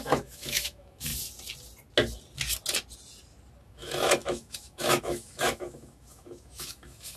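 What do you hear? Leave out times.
Scissors cutting paper pattern in runs of short snips with pauses between, along with the paper rubbing and sliding on a wooden table.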